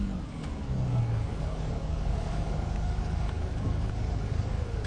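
Supercharged G60 engine of a lowered VW Golf mk2 running at idle, loud and close. Its note drops just after the start and then holds steady, with a few sharp ticks over it.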